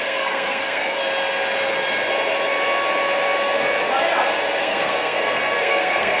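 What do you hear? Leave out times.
Steady whine of a small electric motor or blower.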